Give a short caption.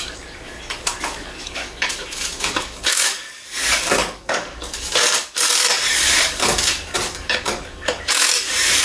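Clicks and clanks of tools working on a Ford C6 transmission case.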